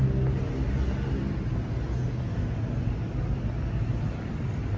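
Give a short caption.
Outdoor city background: a steady low rumble of distant traffic, with faint voices.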